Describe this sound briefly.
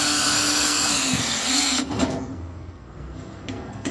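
Cordless drill-driver backing out the screws of a gas boiler's front casing.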